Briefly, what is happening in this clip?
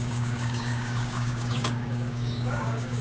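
Face washing at a basin: faint rubbing and splashing of water.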